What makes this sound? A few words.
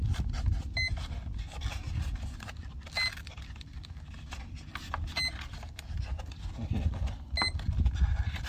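speed controller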